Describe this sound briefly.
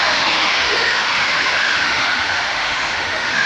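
Electric locomotive hauling a passenger train passing close by.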